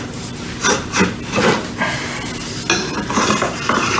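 A marking tool scraped along the face of a wooden board in a series of short strokes, scoring layout lines for a mortise.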